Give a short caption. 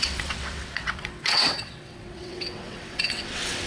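Worn rear drum-brake shoes and their return springs on a Honda PCX being worked off the brake backing plate by hand. Light metallic clicks and scrapes.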